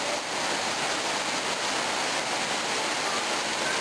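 Steady rain falling, an even hiss of water that does not let up.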